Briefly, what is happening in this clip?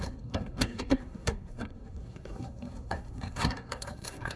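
Ratchet wrench clicking in irregular runs of quick ticks as a new upstream oxygen sensor is run down and tightened into the exhaust, over a low steady rumble.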